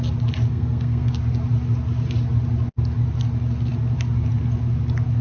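A steady low hum with faint scattered ticks, and a brief dropout in the sound about three seconds in.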